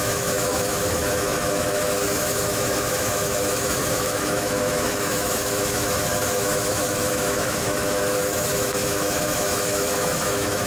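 Steady hiss of compressed air from the pneumatic drive of a soft robotic elephant-trunk arm, swelling and easing every few seconds as the trunk sways, over a constant hum of several pitches. A single faint click about eight and a half seconds in.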